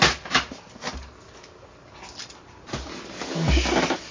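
Styrofoam shipping box being handled, with a few light knocks early on. Then, for the last second and a half, packing tape rasps as a box cutter cuts it and it is pulled off the foam lid, with one dull thump of the box.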